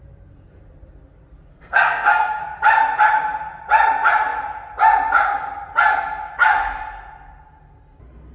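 A dog barking in a rapid series of about ten sharp barks, roughly two a second, each trailing off with an echo. The barking starts about two seconds in and stops near the end.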